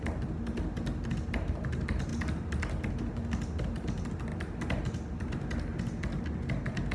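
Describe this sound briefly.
Typing on a computer keyboard: a continuous run of irregular key clicks, fairly faint.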